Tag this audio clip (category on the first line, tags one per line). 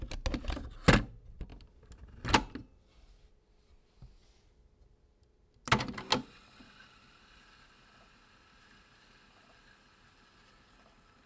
Sound effects > Objects / House appliances
fast
deck
rewind
play
noises
cassette
mechanical
forward